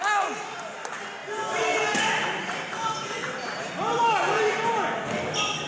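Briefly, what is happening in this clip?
Basketball game in a gym: a ball bouncing on a hardwood court and sneakers squeaking on the floor, over spectators' voices.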